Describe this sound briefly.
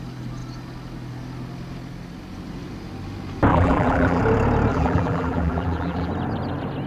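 Car driving on a dirt track: a steady low engine hum.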